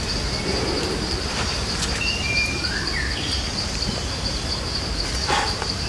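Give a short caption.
Steady, high, pulsing insect trill throughout.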